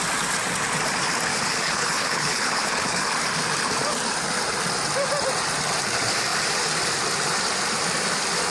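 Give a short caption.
Creek water pouring through a gap in a small stick-and-mud dam: a steady rushing.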